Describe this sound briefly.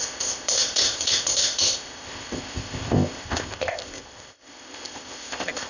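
A table knife clinking and scraping against a mixing bowl while stirring scone dough.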